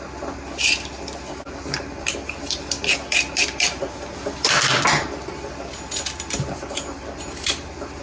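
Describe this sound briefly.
Kitchen knife scraping and peeling a carrot held in the hand, in many short, quick strokes.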